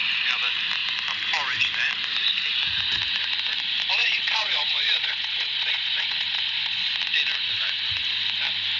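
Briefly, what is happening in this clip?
Received 2-metre FM signal from a transceiver's loudspeaker: hiss limited to the voice band that cuts in and out abruptly as the squelch opens and closes, with a weak, garbled voice buried in the noise. A steady low hum runs underneath.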